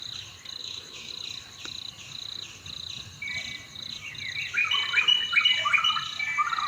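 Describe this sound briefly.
Tropical woodland ambience.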